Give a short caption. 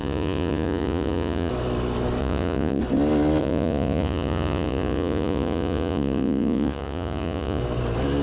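KTM motorcycle engine running under way.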